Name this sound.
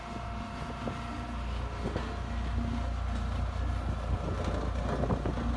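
road roller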